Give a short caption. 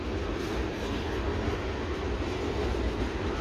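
Covered hopper cars of a freight train rolling across a steel deck trestle: a steady rumble and rattle of wheels on the bridge.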